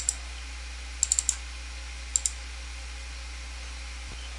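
Computer mouse clicks: a pair just after the start, a quick run of four about a second in, and another pair a little past two seconds in, over a low steady hum.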